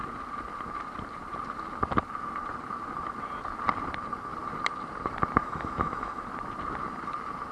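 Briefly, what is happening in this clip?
Mountain bike coasting fast down a dirt singletrack: a steady high buzz from the rear freehub ratcheting, over the rumble of the tyres on dirt. Scattered sharp knocks and rattles come from the bike hitting bumps.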